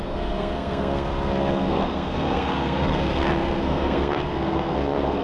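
Radial engine and propeller of a vintage single-engine warbird, a T-6 trainer modified into a Kate torpedo bomber replica, droning steadily and loudly as it passes.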